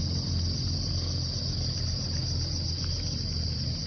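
Steady, high-pitched chorus of crickets trilling without a break, over a low rumble.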